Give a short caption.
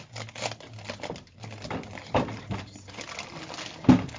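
A small plastic packet crinkling and crackling as it is handled and squeezed in the hands, in irregular snaps with a few sharper, louder crackles.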